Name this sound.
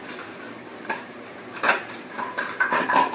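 plastic bottle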